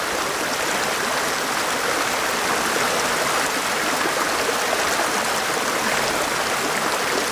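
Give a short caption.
Shallow, rocky creek running over stones and small riffles.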